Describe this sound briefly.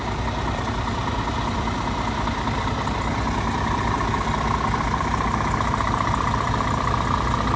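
Scania P370 tipper's diesel engine idling steadily.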